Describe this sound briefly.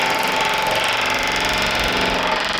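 Power nibbler cutting a ribbed metal roofing panel, running steadily with a high whine.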